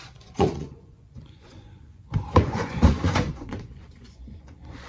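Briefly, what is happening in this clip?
Cardboard boxes rubbing and sliding against each other as the product box is pulled out of its shipping carton.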